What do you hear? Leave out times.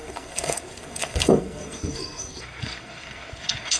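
Birds chirping faintly.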